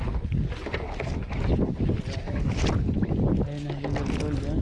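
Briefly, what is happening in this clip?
Wind buffeting the microphone over the rustle and knocks of a trammel net being hauled by hand over the gunwale of a small open fishing boat.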